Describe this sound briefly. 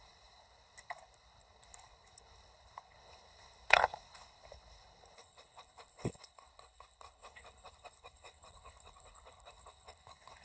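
Kitchen preparation sounds: scattered light clicks and knocks of utensils and cookware.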